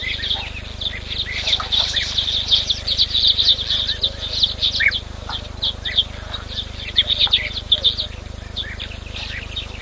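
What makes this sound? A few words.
birds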